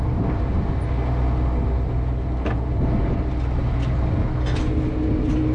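Steady low drone of an idling engine, with a few sharp clicks and knocks as a truck's hood is lifted open, about two and a half seconds in and again near five seconds.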